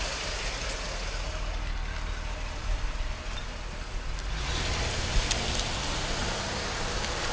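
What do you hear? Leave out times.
A 1979 Lincoln Continental Town Car with its V8 engine running drives past at low speed.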